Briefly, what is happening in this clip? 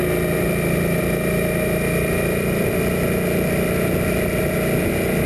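Suzuki M800 V-twin motorcycle engine running while riding, its pitch rising and falling with the throttle, under heavy wind noise on the bike-mounted camera.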